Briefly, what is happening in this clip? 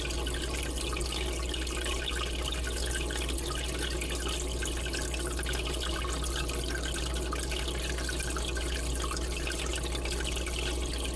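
Aquarium water circulating, trickling and bubbling steadily, over a constant low hum.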